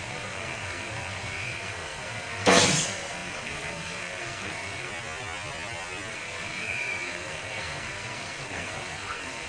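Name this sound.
hum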